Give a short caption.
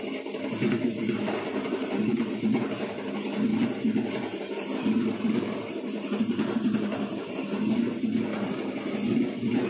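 Loud, steady, dense sound of a Sri Lankan low-country ritual dance, with drumming and the stamping of many dancers blending into one mass without a clear beat.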